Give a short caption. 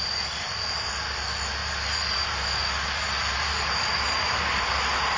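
Crickets trilling steadily.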